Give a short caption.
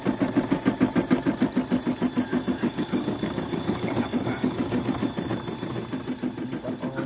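Brother embroidery machine stitching out a design, its needle running in a fast, even rhythm.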